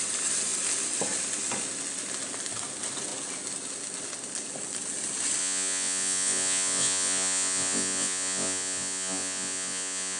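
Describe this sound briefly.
Chopped cabbage, carrot and green pepper sizzling steadily in a hot nonstick pan while being stirred and turned with a wooden spatula.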